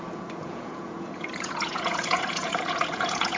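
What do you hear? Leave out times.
Broth dripping and trickling out of a fine-mesh strainer full of scooped-out bones and vegetables.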